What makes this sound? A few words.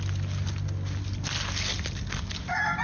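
rooster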